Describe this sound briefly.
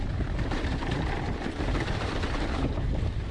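Mountain bike rolling fast down a trail covered in fallen leaves: a steady rush of wind buffeting the action camera's microphone mixed with the tyres running through the leaf litter.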